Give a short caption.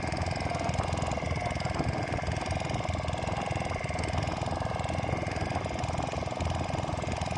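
Fishing boat's engine running steadily, a loud, even low chugging rumble.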